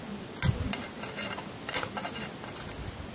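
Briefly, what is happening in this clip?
Sharp clicks and small crackles from a cracked Samsung Galaxy S3 display being pried off its frame, its glue softened with isopropyl alcohol. Three louder clicks.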